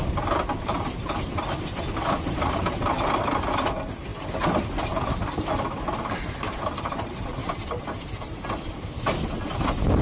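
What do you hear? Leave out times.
1918 Nichols & Shepard steam traction engine running under steam, with a regular exhaust beat and a steady steam hiss.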